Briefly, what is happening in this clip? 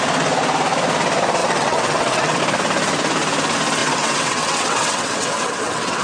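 Blower-type chaff cutter running loud as dry stalks are fed in: a dense, continuous chopping-and-blowing machine noise.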